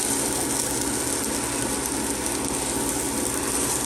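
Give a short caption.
Corned beef hash of potatoes and corned beef frying in a pan, sizzling steadily while it is stirred, with small scattered clicks of the utensil against the pan.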